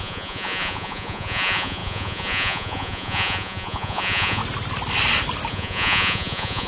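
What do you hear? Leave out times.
Outdoor ambience: a steady high-pitched insect drone.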